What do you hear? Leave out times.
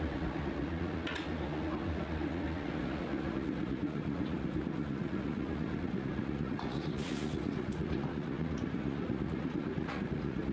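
Gas wok burner running steadily under a wok of boiling broth, with a few sharp metal clinks of a ladle against the wok.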